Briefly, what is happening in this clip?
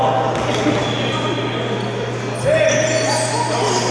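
Live sound of an indoor basketball game: scattered voices and shouts from players and spectators, with a ball bouncing on the court, over a steady low electrical hum.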